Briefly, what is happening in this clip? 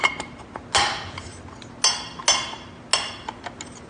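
Metal parts of a snowmobile drive clutch being fitted together by hand: irregular sharp metallic clicks and clinks, some with a short ring.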